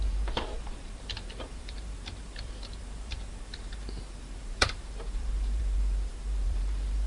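Computer keyboard typing: a quick, uneven run of light key clicks, then one sharper, louder click about four and a half seconds in. A low steady hum runs underneath.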